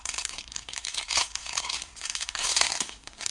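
Thin clear plastic bag crinkling and crackling as fingers work it open, in a busy run of small irregular crackles.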